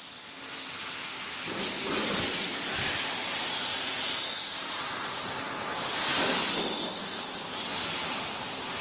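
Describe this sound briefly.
Loud, continuous factory machinery noise from aluminium metalworking.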